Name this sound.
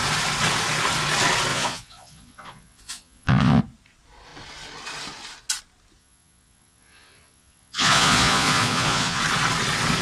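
water pouring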